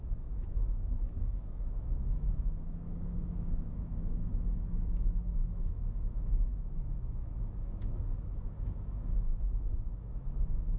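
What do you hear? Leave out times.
Car driving slowly, a steady low rumble of engine, tyres and wind.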